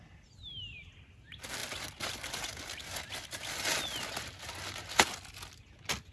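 Thin plastic bag rustling and crinkling as a plastic tub of catfish bait is worked out of it, starting about one and a half seconds in, with a sharp click a little after five seconds.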